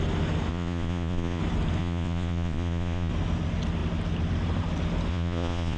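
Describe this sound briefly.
A sailboat's inboard diesel engine running steadily under way, a constant low drone, mixed with water noise from the boat's passage and wind buffeting the microphone.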